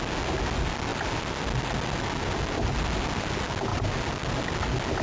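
Steady wind and sea noise around a kayak on open water, with a few faint knocks spread through it.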